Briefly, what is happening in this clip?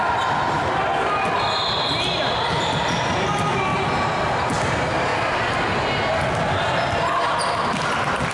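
Basketball bouncing on a hardwood gymnasium floor, amid steady chatter from players and spectators echoing in the gym.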